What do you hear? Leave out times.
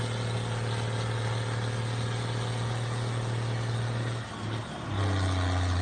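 Engine sound running steadily, with the revs dipping and rising a few times.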